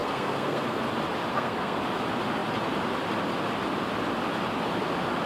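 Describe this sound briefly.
Steady, even roar of a blast furnace cast house during tapping, with hot metal running from the open taphole down toward the ladle.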